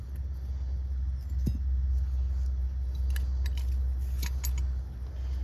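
Metal clinking and rattling from the chain and steel stake of a dog-proof raccoon trap being handled, with a few sharp clinks spread through, over a steady low rumble.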